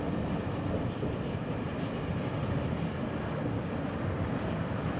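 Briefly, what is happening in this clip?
Freight train wagons rolling past on the rails, a loud steady rumble.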